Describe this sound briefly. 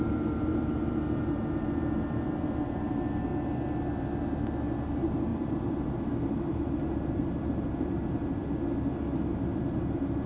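Boeing 737-800's CFM56-7B jet engines heard from inside the passenger cabin during the climb: a steady drone carrying several engine tones.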